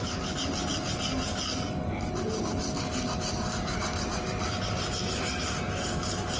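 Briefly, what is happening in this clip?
Knife blade of 14C28 steel stroked back and forth over a Venev resin-bonded diamond sharpening stone: a faint, steady run of repeated rasping strokes.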